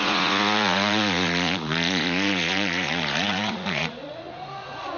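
Dirt bike engine revving hard, its pitch wavering up and down in quick waves as the throttle is worked. About four seconds in it gives way to a quieter engine note that falls and then rises again.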